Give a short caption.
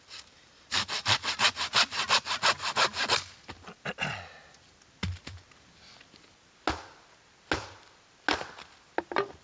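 A golok machete chopping into a wooden stake against a log, sharpening it to a point. First a quick run of rapid strokes.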